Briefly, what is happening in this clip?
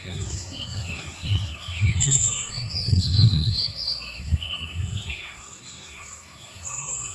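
Forest birds chirping and calling, with a few low thumps under them.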